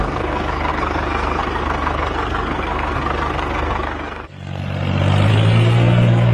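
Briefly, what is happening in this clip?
Small motor of a DIY mini tractor running, in stretches that start and stop abruptly. Its low hum shifts in pitch a couple of times.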